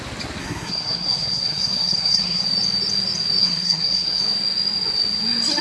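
An insect's continuous high-pitched buzzing trill, starting about a second in and holding steady, with a low hum beneath it.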